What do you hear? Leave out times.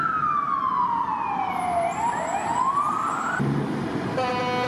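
Fire engine siren wailing, each cycle winding up quickly and sliding down slowly.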